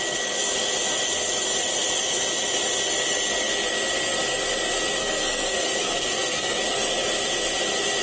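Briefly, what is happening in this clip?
A series of light clicks.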